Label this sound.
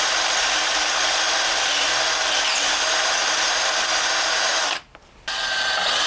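cordless drill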